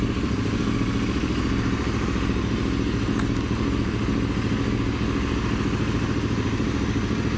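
A 2019 Royal Enfield Interceptor 650's 648 cc parallel-twin engine idling steadily through an aftermarket AEW exhaust, freshly started from cold with a BoosterPlug just fitted.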